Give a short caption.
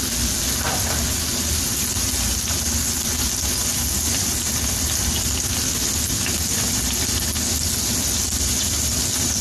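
Chopped onion, garlic, tomato and bell pepper sizzling steadily in hot oil in a frying pan.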